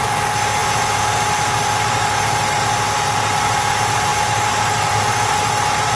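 8mm film projector running: a steady whirring hiss with a thin, constant whine through it.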